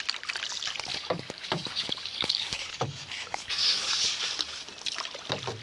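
Paddles dipping and pulling through calm lake water from a paddled boat: splashes and a few sharp knocks, with a longer wash of splashing water about four seconds in.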